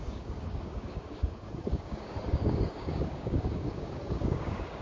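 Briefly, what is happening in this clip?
Street traffic ambience: vehicles running and passing at an intersection, with gusts of wind buffeting the microphone.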